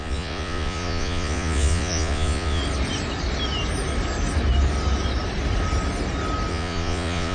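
A large flock of small birds perched along a tower crane's boom, calling with many short overlapping chirps, over a steady low rumble.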